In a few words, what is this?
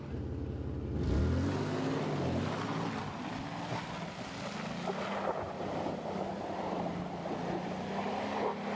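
minivan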